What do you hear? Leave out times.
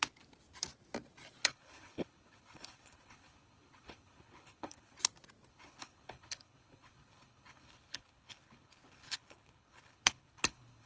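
Thin laser-cut plywood puzzle parts being pressed out of their sheet and handled: irregular sharp clicks and snaps as the small tabs break, with light wooden taps and brief rubbing.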